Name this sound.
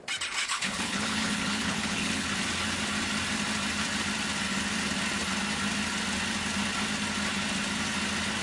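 motorcycle engine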